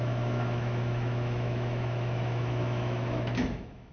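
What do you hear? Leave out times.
Electric curtain motor humming steadily as the stage curtains draw open.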